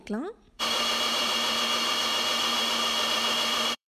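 NutriBullet personal blender running at full speed, blending a milkshake: a loud, steady motor whine over a hiss of churning liquid. It starts about a second in and cuts off suddenly near the end.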